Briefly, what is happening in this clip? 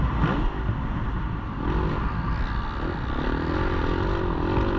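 Motocross bike engine heard up close from the rider's own bike, revving up and down hard through the gears while it is ridden around a dirt track, with a few sharp ticks along the way.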